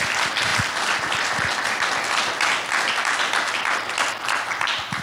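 Congregation applauding, faint, dying away near the end.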